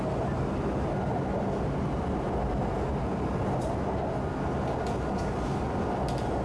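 Shanghai Metro Line 9 train running at speed, heard from inside the carriage: a steady, loud rumble of wheels and motors with a faint high steady tone over it, and a few light clicks in the second half.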